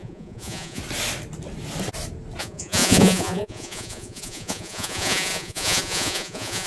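Packaging being handled: plastic wrapping rustling and cardboard and parts of a standing desk converter being moved, with one loud thump about three seconds in.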